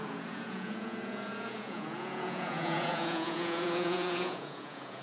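Racing kart engines running on the circuit, several notes at once; one engine note climbs and grows loud with a rushing noise from about two and a half seconds in as a kart comes close, then falls away near the end.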